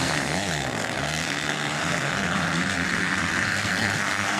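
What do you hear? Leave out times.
Several motocross bikes revving through a dirt corner, their engine notes overlapping and rising and falling as the riders work the throttle.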